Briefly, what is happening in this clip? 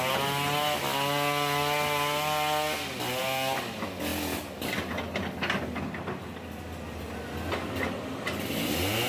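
Caterpillar excavator's diesel engine working under load as the machine crawls through deep mud, its pitch rising and dipping over and over.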